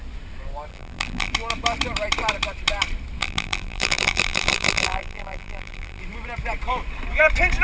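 Paintball markers firing: scattered shots, then a rapid string of about ten shots in just over a second near the middle, the loudest sound, from a Planet Eclipse Etek2 electro-pneumatic marker close by. Faint shouting voices lie under and between the shots.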